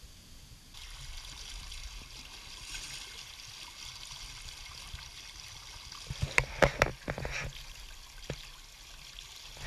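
Water rushing and slapping against the hull of a small sailing canoe under way on choppy water, with wind rumbling on the microphone. A run of loud splashes comes a little past the middle.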